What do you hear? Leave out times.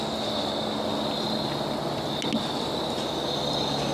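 A steady high-pitched chorus of crickets and other insects in autumn woods.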